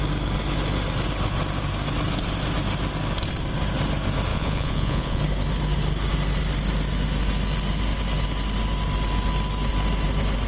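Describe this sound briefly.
Challenger MT645C tractor's diesel engine idling steadily.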